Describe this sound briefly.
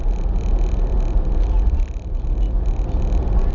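Road and engine noise inside a moving car's cabin: a steady low rumble, with a faint steady hum through most of it.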